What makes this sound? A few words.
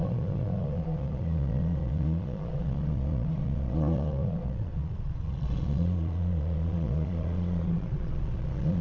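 car engine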